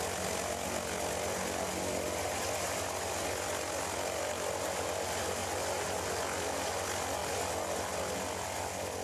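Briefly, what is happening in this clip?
Antonov An-2 biplane's nine-cylinder radial engine running steadily, propeller turning, close by at the open cabin door.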